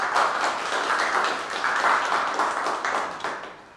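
Audience applauding, a dense run of hand claps that dies away about three and a half seconds in.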